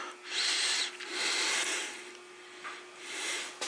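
A person breathing audibly through the nose, three breaths spaced about a second apart, over a faint steady hum.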